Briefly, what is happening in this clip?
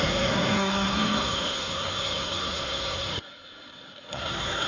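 Milling machine running with a face mill cutting across a metal plate clamped in a vise: a steady machining whine with a high ringing tone.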